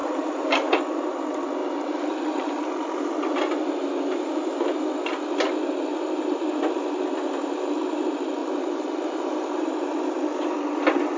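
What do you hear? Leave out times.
JCB 3DX backhoe loader's diesel engine running steadily while the backhoe digs soil and stones, with a few sharp clanks and knocks scattered irregularly from the bucket and arm.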